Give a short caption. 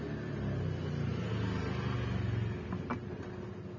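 Hand-lever arbor press pressing fretwire into a guitar fretboard: a handful of sharp, scattered clicks and taps as the press is worked, over a steady low hum.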